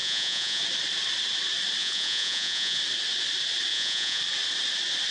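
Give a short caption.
Steady chorus of insects: a continuous high-pitched buzzing drone that never breaks or changes.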